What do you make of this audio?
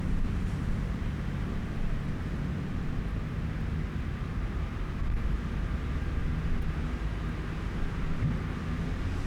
Soundscapes > Nature
STeDe tree birds 11.19am
Recorded with zoom H1 essential
TreeAndBirds, FieldRecording